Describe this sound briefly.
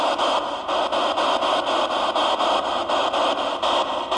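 Home-built ghost-hunting spirit box putting out a steady hiss of radio static.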